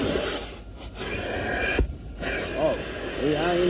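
Car wash vacuum hose sucking at the car's seat upholstery, a steady rushing hiss that dips twice, with a sharp knock of the nozzle about two seconds in.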